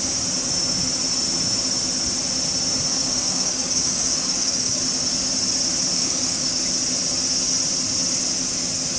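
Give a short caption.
Steady, high-pitched chorus of insects shrilling without a break, over the constant splash of water spilling down a small step in an irrigation channel.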